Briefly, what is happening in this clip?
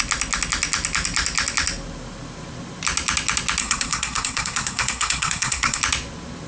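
Mechanical keyboard with clicky Kailh Box Jade switches on an aluminum plate.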